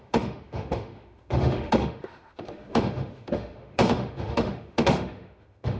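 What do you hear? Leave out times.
Sustained gunfire.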